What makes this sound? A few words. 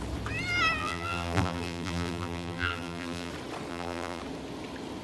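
child voice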